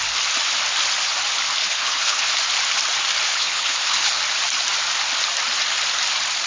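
Dense, steady splashing and spattering of water from a mass of carp thrashing at the surface in the shallows, crowding in to spawn.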